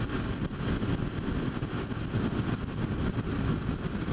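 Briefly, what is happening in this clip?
Honda CG 150 Fan motorcycle's single-cylinder four-stroke engine running at steady highway cruising speed, heard from a camera on the bike, mixed with heavy wind rush on the microphone.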